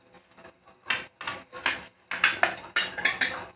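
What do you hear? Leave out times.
Clinks and taps of kitchen utensils against dishes.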